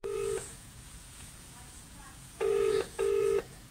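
British telephone ringing tone heard on an outgoing call, not yet answered. The tail of one ring comes just after the start, then a double ring near the end: two short bursts of the steady purring tone close together.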